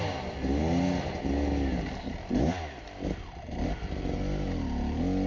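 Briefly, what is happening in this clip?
Dirt bike engine revved in repeated bursts.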